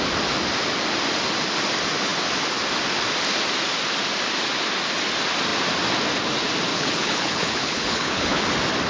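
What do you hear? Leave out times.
Ocean surf breaking and washing up a sandy beach.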